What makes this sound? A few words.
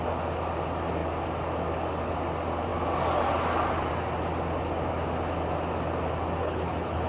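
camper van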